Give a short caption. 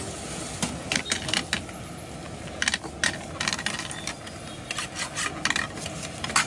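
Metal spatula scraping and clattering against a steel frying pan in quick runs of strokes while an omelette is cooked. Under it runs a steady low rumble.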